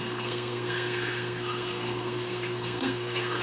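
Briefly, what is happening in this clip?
A few sharp plastic clicks as the suction-cup base of a flexible-neck microscope stand is pressed and worked down onto a flat surface, over a steady low hum.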